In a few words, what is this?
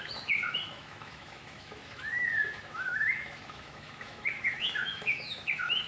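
songbird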